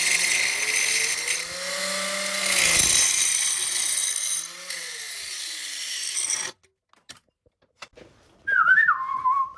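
Angle grinder cutting through steel plate: a high motor whine over the screech of the disc on metal, cutting off suddenly about seven seconds in. Near the end, someone whistles a tune in short stepped notes.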